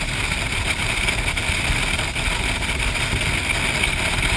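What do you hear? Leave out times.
Jet boat running down a river at speed: a steady engine and water-jet noise with a whine running through it, mixed with water and wind rushing past the hull.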